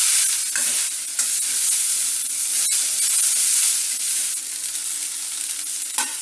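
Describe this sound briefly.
Poha and vegetable stuffing sizzling as it is stirred and scraped around a hot stainless-steel kadai with a metal spatula, a steady hiss.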